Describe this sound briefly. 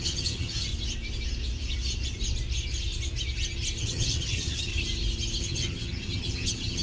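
A flock of small songbirds, finches and sparrows, chirping and twittering many at once, without a break, over a steady low rumble.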